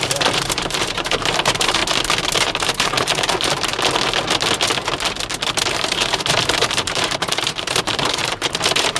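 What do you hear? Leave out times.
Hailstones and heavy rain drumming on a car's roof and windscreen, heard from inside the cabin as a dense, steady clatter of tiny impacts.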